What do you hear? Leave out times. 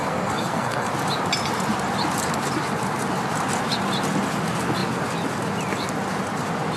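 A horse walking on the soft dirt of an arena, its hoofbeats faint, over a steady outdoor hush.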